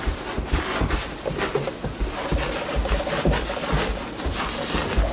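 Soft rubbing and scuffing with light irregular thumps as a baby crawls on hands and knees across the floor.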